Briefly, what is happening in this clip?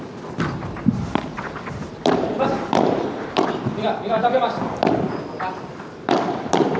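A padel rally: sharp hits of the ball off rackets.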